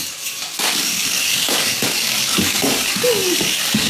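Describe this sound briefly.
A puppy's claws clicking and scrabbling on a hard tiled floor as it plays, with a handful of sharp knocks scattered through.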